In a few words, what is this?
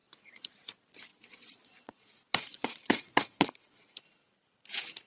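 plant pot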